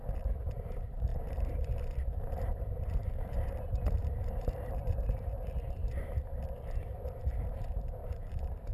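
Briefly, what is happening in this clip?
PlasmaCar ride-on toy rolling continuously across the floor on its plastic wheels as it is steered along.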